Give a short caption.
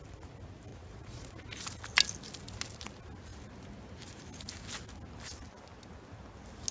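Digging and handling in soil and leaf litter with a gloved hand and a trowel.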